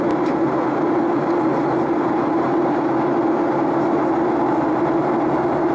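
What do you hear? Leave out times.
Boeing 737-800's CFM56-7B jet engines heard inside the cabin from a window seat during the climb after takeoff: a steady, loud engine noise with a strong low hum and faint steady whining tones above it.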